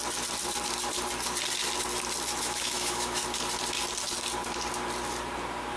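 Pepper being shaken from a small glass shaker jar over biscuit dough: a fast run of light rattling taps that stops shortly before the end.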